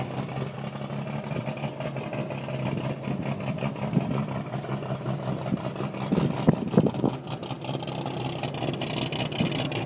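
1951 International truck engine fitted with a three-quarter race cam, idling steadily, with a brief louder moment about seven seconds in.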